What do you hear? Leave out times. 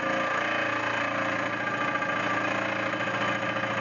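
Vibratory pile-driving hammer driving a steel sheet pile into silty sand, a loud, steady, unbroken mechanical hum and rattle with no separate blows.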